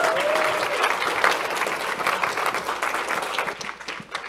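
Audience applauding at the close of a talk, the clapping thinning out near the end.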